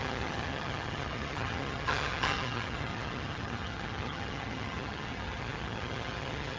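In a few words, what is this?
machinery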